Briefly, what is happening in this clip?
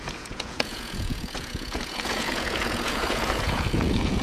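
Mountain bike riding along a dirt trail: rumble of the tyres over the ground with scattered clicks and rattles from the bike, and wind on the microphone.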